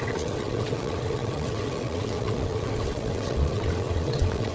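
Stir-fry of beef, vegetables and noodles sizzling steadily in a hot skillet as it is stirred, with a faint steady hum underneath and a few soft low knocks near the end.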